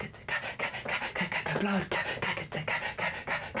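A man making quick, rhythmic, breathy huffs with his mouth, about six a second, like vocal percussion.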